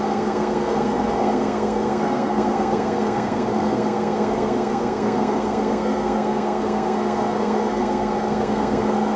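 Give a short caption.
Boiler room room tone: a Lynx condensing boiler and its plumbing running steadily, a constant machine hum with several steady tones over a low rushing noise.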